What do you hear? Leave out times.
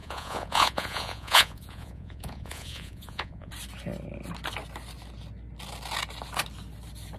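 Scissors snipping through a sheet of printed paper in several short runs of cuts, with quiet pauses between them.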